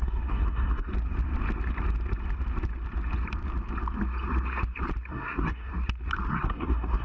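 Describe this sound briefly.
Mountain bike descending a rough gravel and rocky trail, picked up by an on-bike camera: a steady wind rumble on the microphone, with tyres crunching over stones and the bike rattling and knocking over rocks.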